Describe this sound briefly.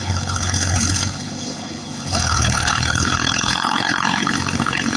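Mahindra 275 DI tractor's diesel engine running as the tractor drives through paddy-field mud on cage wheels. It grows steadily louder as the tractor comes closer.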